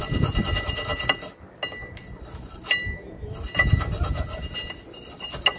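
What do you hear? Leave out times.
Metal hand tools scraping and brushing the rear brake caliper bracket to clean the pad guide rails, with sharp metallic clinks and clicks as the tool knocks against the bracket.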